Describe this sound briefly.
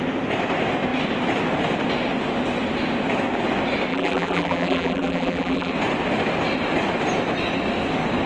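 Metro train running along a station platform: a steady, loud rumble of steel wheels on rails, with faint repeated clicks of the wheels over rail joints.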